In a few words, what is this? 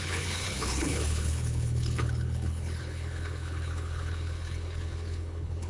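water pump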